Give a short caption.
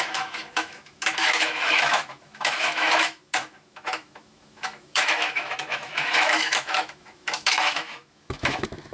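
Tech Deck fingerboard's wheels rolling across a plastic ramp in several runs, with sharp clacks as the board strikes and lands on the plastic.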